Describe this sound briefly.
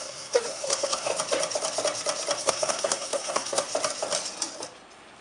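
Wire whisk beating thick custard cream fast in a stainless steel bowl, its wires scraping and rattling against the metal in rapid strokes, with a few brief pauses.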